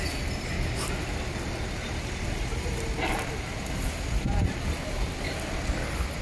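Low, steady outdoor rumble with faint distant voices and a couple of sharp knocks around the middle.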